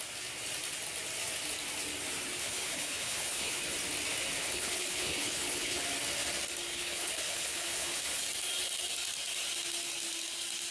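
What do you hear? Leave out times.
KATO N-gauge model electric trains running on the layout's track: a steady hum from the small motor with the rattle and clicking of the wheels on the rails.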